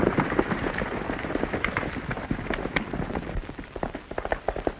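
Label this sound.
horse hooves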